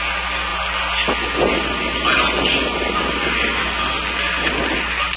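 Steady low hum with an even hiss of background noise; a voice starts just before the end.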